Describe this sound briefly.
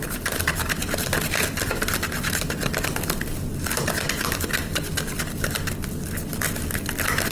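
A deck of tarot cards being shuffled by hand: a continuous run of soft card slaps and rustles, with a few brief pauses.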